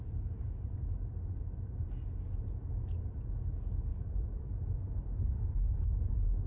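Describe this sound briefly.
Low road and tyre rumble of a Tesla electric car driving, heard from inside the cabin, swelling and easing with speed and road surface.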